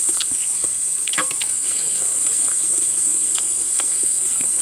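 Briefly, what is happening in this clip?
Steady, loud, high-pitched drone of summer insects, with scattered light clicks of spoons and chopsticks against stainless steel bowls.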